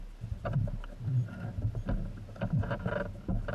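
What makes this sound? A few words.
jet ski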